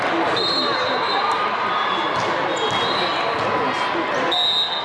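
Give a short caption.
Busy noise of a large hall with several volleyball matches under way: many overlapping voices and shouts from players and spectators, with thuds of volleyballs being hit and bouncing, and short high whistle-like tones now and then.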